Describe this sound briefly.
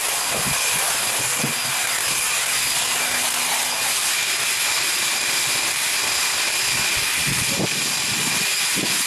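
Motorized yard-work tool running at steady high speed.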